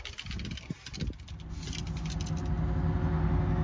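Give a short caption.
Clicks and clinks of a fishing rod and reel being handled and set into a metal rod holder.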